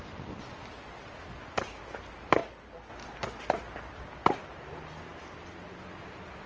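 Boxing gloves smacking focus mitts: a quick series of about seven sharp punches between about two and five seconds in, a couple of them much louder than the rest.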